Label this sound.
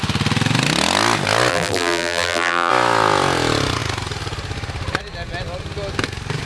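motorcycle engine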